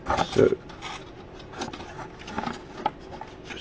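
A few faint, scattered clicks and light rubbing as a small metal gauge is handled and set against a wooden hull.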